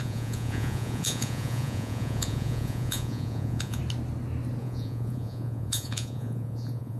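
Metal spoon clinking against a small ceramic bowl while scooping food, about six sharp clinks, the loudest about a second in, over a steady low hum.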